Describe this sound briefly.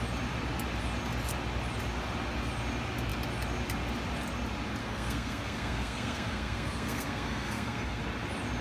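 Steady machinery hum with a rushing background noise, as from the lab equipment running around the sputter coater, with a few faint light clicks as the cathode's retainer screws are worked loose.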